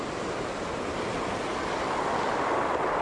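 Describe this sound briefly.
Ocean surf breaking and washing up the beach, in swells that rise and fall.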